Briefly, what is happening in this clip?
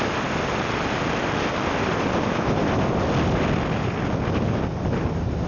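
Wind rushing over the microphone of a Kawasaki Ninja 1000SX ridden at highway speed, about 150 km/h, with the motorcycle's engine and road noise underneath.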